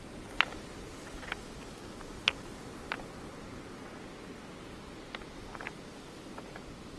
Orzechowo, at the beach - rocks and pebbles
moving about some rocks and pebbles at the beach. shuffling and rummaging. making a pile, then taking it apart, throwing some of the smaller ones over the bigger rocks.